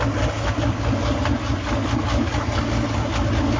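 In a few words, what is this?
boat engine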